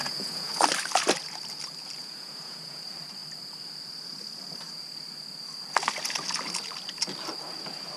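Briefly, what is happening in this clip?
Steady, high-pitched drone of insects, broken by scattered sharp knocks and splashes.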